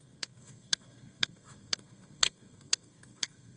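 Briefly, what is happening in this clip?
Steady ticking.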